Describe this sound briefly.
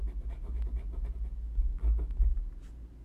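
Pen writing on paper in a spiral-bound grid notebook: steady scratching strokes with the soft tap of the pen on the pad, in runs broken by short pauses.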